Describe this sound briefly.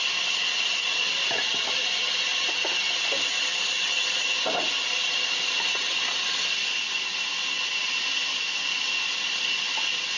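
Large band saw running and cutting through a block of timber.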